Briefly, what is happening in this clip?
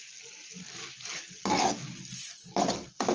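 Steel ladle scraping and clacking against a pan as a thick masala is stirred, over a light sizzle of frying.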